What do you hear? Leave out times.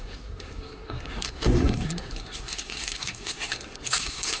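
A bunch of keys jangling and clinking in short, scattered bursts.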